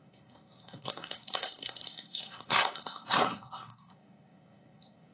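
Foil trading card pack being crinkled and torn open: a rustling crackle for about three seconds with two sharper snaps near the middle.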